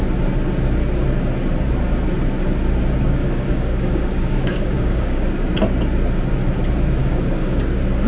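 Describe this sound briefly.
Steady low mechanical hum, with a few light clinks of a spoon against a bowl.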